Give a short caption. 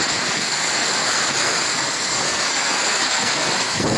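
Heavy rain in a gusting windstorm.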